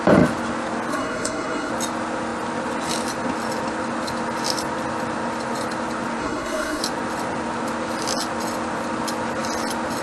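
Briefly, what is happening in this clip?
Kitchen handling sounds.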